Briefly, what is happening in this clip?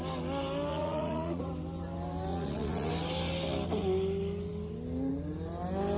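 Supercars accelerating past one after another, their engines revving up through the gears in repeated rising sweeps that drop at each shift, over a steady low engine rumble that runs throughout.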